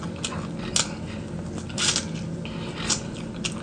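A person chewing hot wings close to the microphone: a run of short wet mouth clicks about once a second, the loudest about two seconds in, over a steady low hum.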